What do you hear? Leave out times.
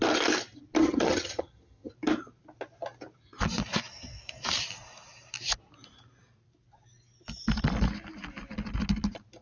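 Plastic toy garbage truck and small plastic toy bins handled by hand: irregular clicks, knocks and rattles as the truck's lifting arm picks up and tips a bin.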